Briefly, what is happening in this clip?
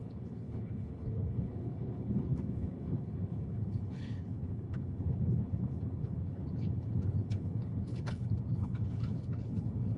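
A car driving slowly, its engine and tyres making a steady low rumble heard from inside the cabin, with a few light knocks and clicks.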